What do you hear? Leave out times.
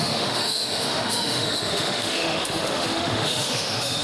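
Gym noise during a basketball game: a basketball bouncing on the hardwood floor, sneakers on the court, and indistinct spectators' voices, echoing in the large gym.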